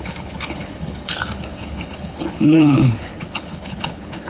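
A person chewing a mouthful of spaghetti pasta salad and meatball, with a few faint clicks. About two and a half seconds in, a short hum that rises and falls in pitch.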